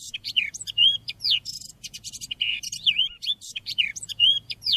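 Birds singing and chirping: many quick whistled notes sliding up and down, mixed with fast rattling chirps.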